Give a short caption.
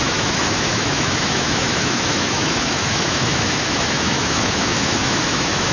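Small waterfall cascading over rocks into a pool: a steady, unchanging rush of falling water with a strong hiss.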